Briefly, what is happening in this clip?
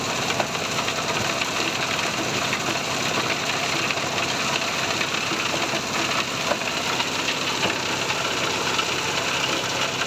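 Engine-driven crusher running steadily, grinding rotten fruit and vegetables into mash.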